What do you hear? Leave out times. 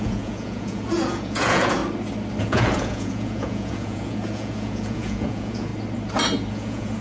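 Metal fork and frying pan clinking and clattering on a gas stove top as fried plantain slices are lifted out and the pan is set aside: a handful of separate knocks and clanks, a few of them sharp, over a steady low hum.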